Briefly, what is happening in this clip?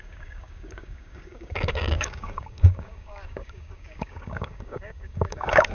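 Muffled underwater rumble.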